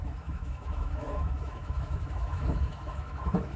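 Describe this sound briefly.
Car moving slowly over a rough concrete road, heard from inside the cabin.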